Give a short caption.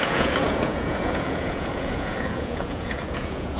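Skateboard trucks grinding and scraping along a low street ledge in a slappy grind.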